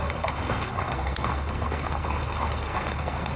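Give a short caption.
Hooves of a string of mules clip-clopping irregularly on a rocky trail.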